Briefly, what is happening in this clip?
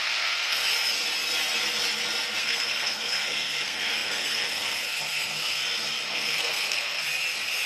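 A handheld power tool working against a plywood speaker cabinet.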